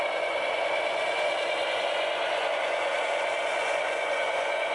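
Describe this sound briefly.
Whine of radio-controlled model construction machines' electric motors and gearboxes, steady, with a pitch that drifts slowly up and down, and a light rattle.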